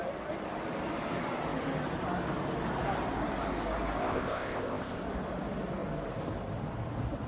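Street traffic noise with a coach bus driving past close by: a low engine rumble and tyre noise that swell to their loudest about halfway through, then ease off.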